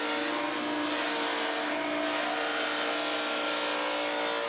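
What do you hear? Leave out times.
Techno Isel CNC router running, a loud, dense machine noise with several steady hum tones.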